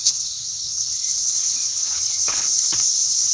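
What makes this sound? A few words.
insects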